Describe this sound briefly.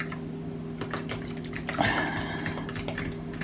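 Metal fork clicking and scraping against a plastic tub while stirring a thick yoghurt dip: irregular light taps.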